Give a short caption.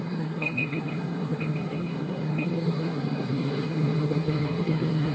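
Webasto diesel water heater running lit on the bench: a steady combustion-blower and burner rumble with a whirring hiss.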